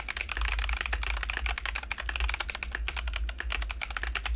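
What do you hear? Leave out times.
Continuous fast typing on a GMMK Pro aluminium keyboard fitted with unlubed Prince tactile switches and Cherry-profile PBT keycaps.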